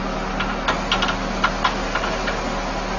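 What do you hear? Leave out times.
Backhoe loader's diesel engine running steadily, with a few light knocks from the arm and bucket.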